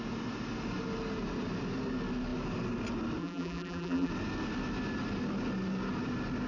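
Porsche 914/6 GT's air-cooled flat-six engine heard from inside the cockpit, running steadily at moderate revs while it is still warming up. A brief tick comes about two and a half seconds in.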